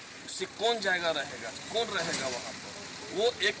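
A man speaking Hindi close to the microphone, starting about half a second in after a brief pause.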